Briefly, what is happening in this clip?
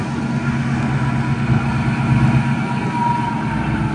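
1971 GMC pickup's engine and exhaust as the truck drives past and around, running steadily with several revs.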